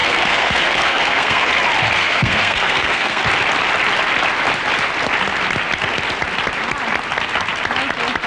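Large audience applauding, a dense wash of clapping that is fullest at the start and slowly thins, with single claps standing out toward the end.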